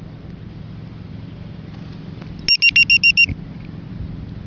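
Piezo low-voltage alarm on the quadcopter's exhausted LiPo battery beeping: a rapid burst of about seven short, high-pitched beeps lasting under a second, signalling that the pack is drained.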